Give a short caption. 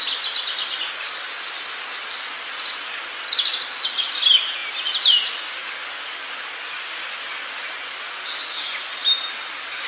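Songbirds singing, with many short chirps and trills overlapping over a steady faint hiss.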